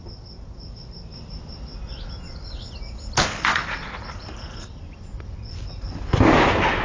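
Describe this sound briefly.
Marlin Model 60 semi-automatic .22 LR rifle firing CCI Mini Mag high-velocity rounds slowly, one shot at a time.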